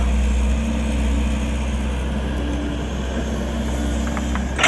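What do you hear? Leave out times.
Kobelco SK135SR excavator's diesel engine running steadily as it digs, with five sharp knocks spread through.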